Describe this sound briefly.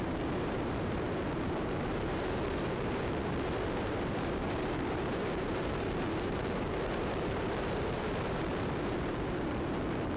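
Loud, steady rushing drone heard on board a radio-controlled glider in flight: airflow over the wing-mounted camera together with the model's propeller drive, wavering in pitch.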